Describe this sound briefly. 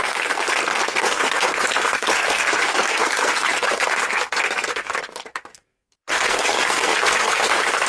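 Large crowd applauding with dense, steady clapping, in three separate takes that each fade out.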